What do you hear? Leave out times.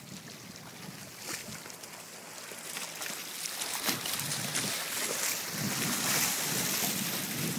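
Small waves washing and splashing against the rocky shore, with wind buffeting the microphone.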